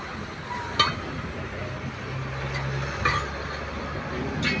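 Steel lock rings of a truck wheel clinking against each other and the steel rim as they are handled and set into place: about three sharp metallic clinks with a short ring, over a steady low mechanical hum.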